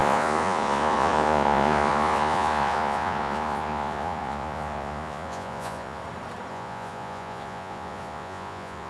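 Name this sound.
car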